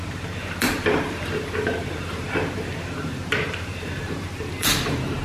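Wago lever connectors being fitted onto cable cores, with two sharp clicks about half a second in and about four and a half seconds in, the second the loudest, and a few softer ticks and rustles of wires and gloved fingers between.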